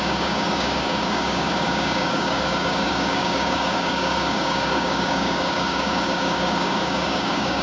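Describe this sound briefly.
Vertical lathe running, its cutting tool turning a groove into a rotating large steel ring: a steady mechanical hum with several held tones over a low, evenly repeating pulse.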